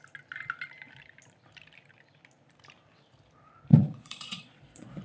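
Tea poured from a teapot into a cup, the pitch rising slightly as the cup fills, trailing off about one and a half seconds in. About four seconds in there is a loud thud as the teapot is set down on the wooden table, followed by a brief higher-pitched rattle.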